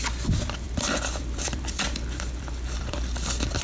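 A 2019 Topps Heritage Minor League Baseball card pack's wrapper being torn open and crinkled, with a few sharp, faint crackles.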